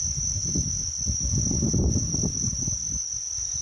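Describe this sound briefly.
Steady, unbroken high-pitched chirring of insects in the evening.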